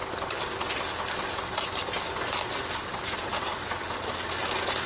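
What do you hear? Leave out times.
Small vintage tractor engine running as it pulls a mounted plough through stubble, a steady crackling clatter that slowly fades as it moves away.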